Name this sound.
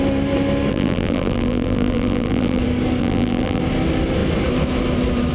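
car engine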